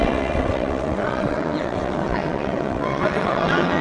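Indistinct chatter of many visitors talking at once in a large hall, a steady murmur of voices with no single clear speaker.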